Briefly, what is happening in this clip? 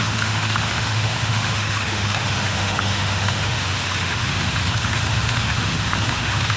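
Steady noise of running water, like a trickle or pour.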